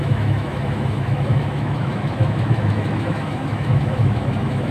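Crane truck's engine idling steadily, a continuous low hum.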